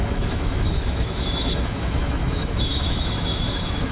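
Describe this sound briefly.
Belt-driven single-piston air compressor with a 0.5 hp Crompton single-phase motor running steadily.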